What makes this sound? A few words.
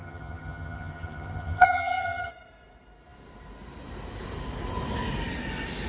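train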